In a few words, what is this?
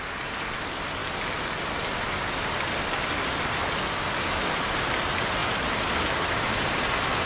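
rain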